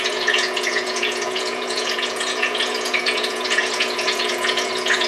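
Plastic tiered party fountain running: water trickling and splashing down through its tiers into the bowl, over the steady hum of its small electric pump.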